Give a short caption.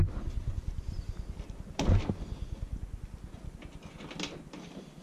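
Handling noises from hands working the wiring and sheet-metal cabinet of a heat pump's indoor air handler: scattered clicks and knocks.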